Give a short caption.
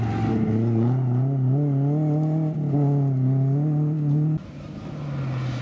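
Lada VFTS rally car's four-cylinder engine revving hard through the gears at racing speed, its pitch climbing and dropping back with each shift. It comes as three separate passes.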